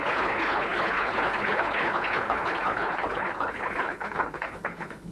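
Audience applauding, a dense clatter that thins out into a few scattered single claps near the end.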